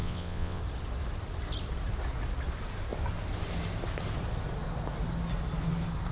Paxi, Greece - Dawn above Lakkos Beach, Paxos, Greece
Recording from villa above Lakkos Beach on Paxos Island, Greece. Made on 22nd June 2016 possibly around 6am in the morning. Bird sounds include Green Finch and other unidentified birds.